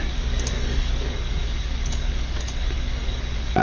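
A few faint, sharp computer mouse clicks, spaced irregularly, over a low steady hum.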